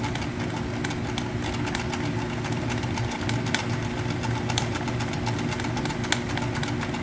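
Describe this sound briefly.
Pfaff 1222E electric sewing machine stitching fabric at a steady speed: an even motor hum with a fast, unbroken clatter from the needle mechanism.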